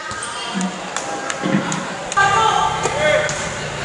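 A basketball bouncing on a hard court floor: a series of sharp, unevenly spaced bounces, with voices of players and onlookers on the court.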